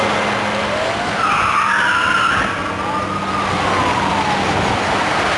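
Small waves washing on a sandy beach, with a motor's whine rising in pitch for a couple of seconds and then falling away, and a brief hiss about one and a half seconds in.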